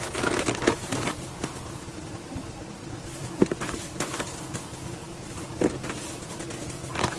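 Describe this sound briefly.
Plastic zip-lock bag and thin plastic glove crinkling and rustling irregularly as hands squeeze and break a block of garlic and ginger paste into chunks, with scattered sharp crackles.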